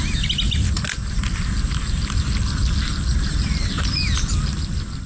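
Open-air ambience: a low wind rumble on the microphone, a few short bird chirps and one sharp click about a second in.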